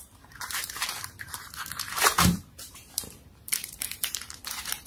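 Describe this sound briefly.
Soft modelling clay being pulled apart and pinched by hand: irregular bursts of crackly tearing and crinkling with short pauses between them.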